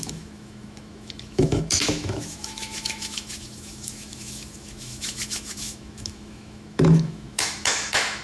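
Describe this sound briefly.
A tarot deck being shuffled and handled.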